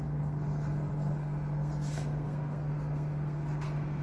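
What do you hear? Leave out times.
Pen writing on notebook paper, faint scratching strokes, over a steady low hum.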